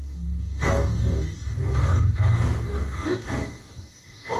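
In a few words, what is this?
television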